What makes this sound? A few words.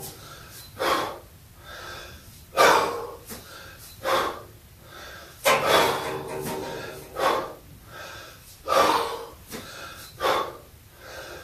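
breathing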